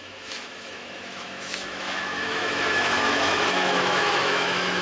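A passing vehicle's engine, swelling to its loudest about four seconds in and then easing off, with two light knocks near the start.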